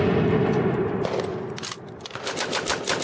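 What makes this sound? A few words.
machine gun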